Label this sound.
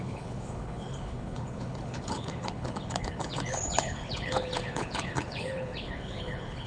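birds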